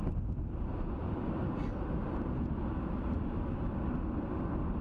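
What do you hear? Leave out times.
Steady road and tyre noise of a car driving at highway speed, heard from inside the cabin.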